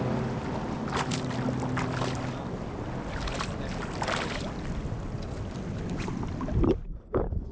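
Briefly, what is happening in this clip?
Water sloshing and splashing against a camera held at the surface.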